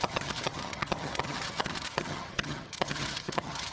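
Aerial fireworks going off: a rapid, irregular string of sharp bangs and pops, several a second, over a steady rushing noise.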